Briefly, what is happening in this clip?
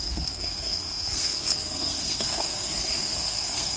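Steady, high-pitched insect chirring, with scattered small clicks and rustles from goats browsing and stepping on stony ground among shrubs.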